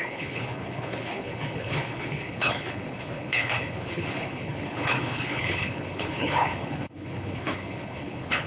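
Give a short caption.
A handful of sharp, scattered clinks of metal utensils against a metal kadai over a faint steady background.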